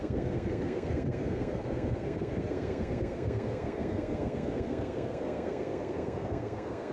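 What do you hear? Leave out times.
Wind buffeting the microphone on an open beach, with ocean surf rushing steadily underneath.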